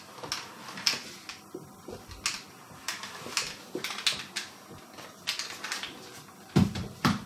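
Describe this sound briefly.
A clothes iron is pressed and slid over a sheet of paper on a cardboard backing card, giving crisp paper rustling and scraping with scattered clicks as the frayed card edge is flattened.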